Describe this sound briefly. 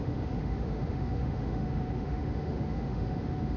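Cabin noise inside an Airbus A319-100 airliner during descent: a steady roar of jet engines and airflow, with a constant tone running through it.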